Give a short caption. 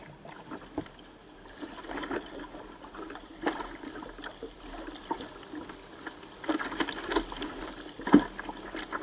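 Sea kayak being paddled: the double-bladed paddle dipping and splashing in an uneven rhythm, with water sloshing against the hull and a few sharp loud clicks.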